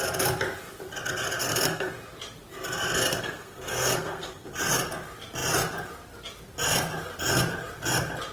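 Large tailoring shears cutting through cloth on a table: a run of rasping snips as the blades close through the fabric, irregular at first and coming closer together, about two a second, in the second half.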